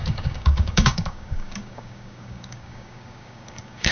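Computer keyboard keystrokes and clicks: a quick run of taps in the first second or two, then a couple of faint single clicks.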